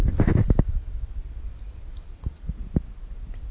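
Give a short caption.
Close handling noise on the camera microphone: a few light clicks.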